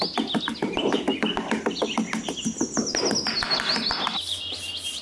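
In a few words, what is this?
hoe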